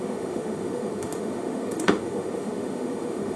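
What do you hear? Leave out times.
Computer keyboard and mouse clicking: a handful of sharp clicks, several in quick pairs.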